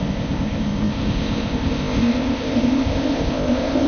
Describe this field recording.
Saturday morning, almost no one on the platform, only trains, announcements and pigeons, iPhone 11 Sennheiser Ambeo Smart